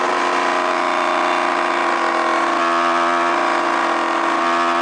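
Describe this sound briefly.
Dirt bike engine running under way.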